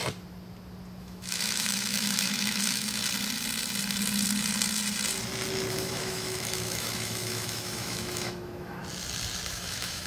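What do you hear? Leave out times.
Arc welding on steel tube with a Lincoln 225 stick welder: a crackling, sizzling arc in several runs separated by short pauses.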